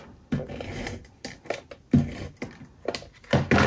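Card stock being handled and pressed down on a craft cutting mat while layering a handmade card: a few separate soft taps and thunks with paper rustle, the loudest cluster near the end.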